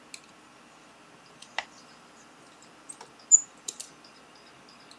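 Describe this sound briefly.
Scattered small clicks and taps of jumper wires and a small circuit board being handled and rewired by hand, over a faint steady hum. Two short high-pitched chirps stand out.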